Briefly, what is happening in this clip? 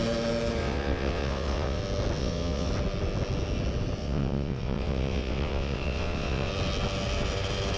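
Two-stroke Yamaha F1ZR underbone motorcycle engine running at road speed under a heavy rush of wind on the microphone.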